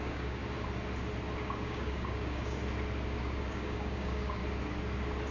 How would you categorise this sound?
Soundscapes > Indoors